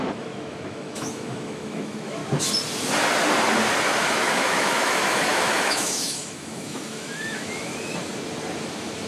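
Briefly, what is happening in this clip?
Foundry machinery humming steadily.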